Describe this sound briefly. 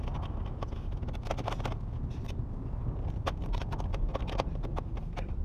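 Aluminum flashing being handled and pressed into place around a window frame.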